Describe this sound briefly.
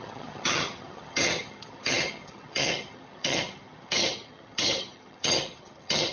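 Hand hammer striking a 1-inch chisel held on a red-hot steel plate on the anvil, cutting a slit.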